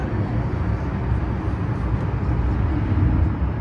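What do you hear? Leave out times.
MTR M-Train electric multiple unit running between stations, heard from inside the car by the door: a steady low rumble of wheels on rail and running gear.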